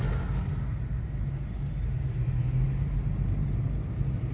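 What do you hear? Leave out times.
Car cabin noise while driving at low speed.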